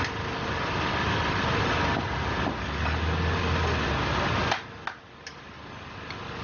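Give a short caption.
A metal spatula and ladle scrape and knock against a large steel wok as fried rice vermicelli is stirred and tossed.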